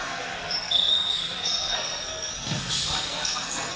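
Futsal shoes squeaking in short, high chirps on a wooden sports-hall floor. A ball thumps about three seconds in, and players call out.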